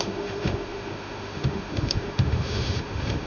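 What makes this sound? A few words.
cat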